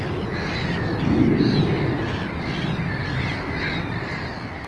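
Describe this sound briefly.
Crows cawing repeatedly.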